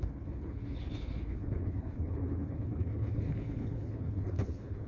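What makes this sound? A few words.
elevator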